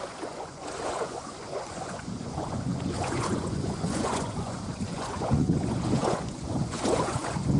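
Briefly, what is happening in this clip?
Wind buffeting the microphone in gusts over small waves lapping a sandy lake shore.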